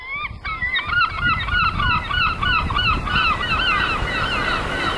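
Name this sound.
gull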